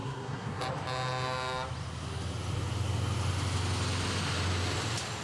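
Semi-trailer truck driving past on a road. Its horn sounds once briefly, about a second in, over the steady noise of engine and tyres.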